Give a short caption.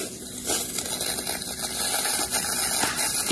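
Blocks of brown Sahara dry floral foam crunching and crumbling as gloved fingers press and break them. The crackling is dense and keeps coming in louder swells several times.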